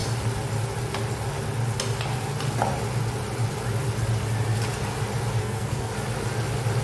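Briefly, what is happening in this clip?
Fish and green beans cooking in a frying pan, sizzling steadily over a constant low hum.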